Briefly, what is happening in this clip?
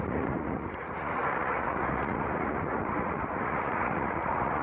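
Steady rushing noise of riding a bicycle on tarmac, heard on the rider's camera.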